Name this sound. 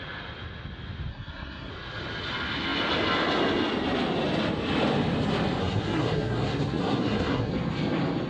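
airliner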